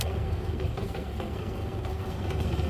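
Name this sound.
outboard motor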